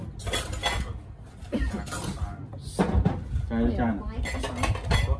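Dishes and cutlery clinking and knocking on a meal table as food is served, several separate clinks.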